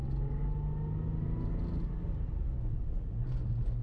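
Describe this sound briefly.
Cabin sound of a 1989 Citroën XM: a steady low rumble of engine and road for most of the time.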